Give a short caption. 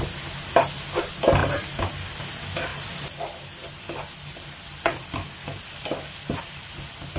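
A spatula stirring and scraping chopped onions and red pepper paste around a frying pan, over a steady sizzle of the onions frying in oil and butter.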